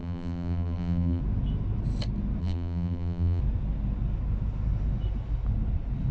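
Steady low rumble of a motor yacht's machinery running at idle: the MTU diesel port engine and the Kohler generators. Two short clicks come a little over one and a half seconds in.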